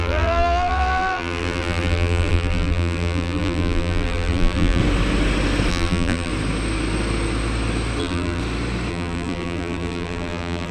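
Box truck's engine passing close and pulling away round the bend, with a short pitched horn note that rises and holds for about a second near the start.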